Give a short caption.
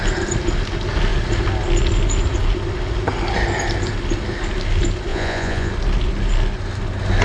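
Steady low rumble of wind buffeting and tyre noise on a bicycle-mounted GoPro's microphone as the bike rolls along pavement, with scattered light clicks and rattles.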